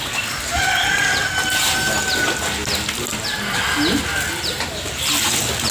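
A rooster crowing: two long, drawn-out held calls, with faint short chirps of small birds and a few brief knocks.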